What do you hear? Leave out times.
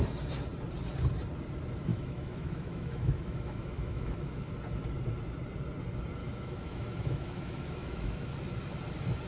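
Automatic tunnel car wash heard from inside the car.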